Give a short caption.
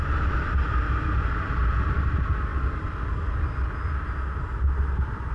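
Airflow rushing over the camera microphone of a paraglider in flight.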